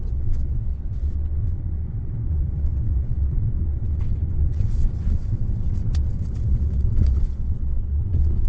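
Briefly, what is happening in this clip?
Steady low rumble of engine and tyre noise heard from inside the cabin of a moving car.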